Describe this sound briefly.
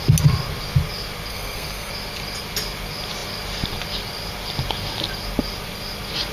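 A cricket chirping steadily in quick, even pulses.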